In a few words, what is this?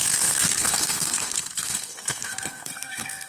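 crinkling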